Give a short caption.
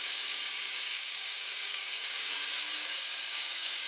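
Angle grinder with a diamond blade cutting into a concrete block through a dust-extraction cutting cowl: a steady, high grinding hiss of the blade in the concrete over the running motor.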